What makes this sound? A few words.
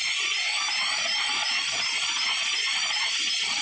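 sound system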